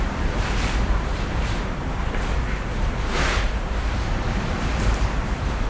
Schillig, Wangerland - wind and sea in a tent
empty tent at the beach, wind and sea sounds heard within
(Sony PCM D50, DPA4060)
Wangerland, Germany, 13 September 2014, 16:50